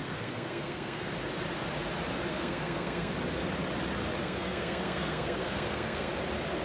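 Several go-kart engines running together as the karts race round an indoor hall: a loud, steady wash of engine noise with faint engine tones beneath it.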